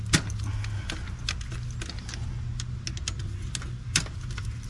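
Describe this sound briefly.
Light metallic clicks and jingling of wire terminals being handled at an AC unit's contactor, scattered irregularly, over a steady low rumble.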